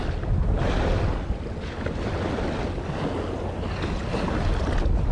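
Wind buffeting the microphone with a steady low rumble, while sea waves wash against the rocks of a breakwater in several swelling surges.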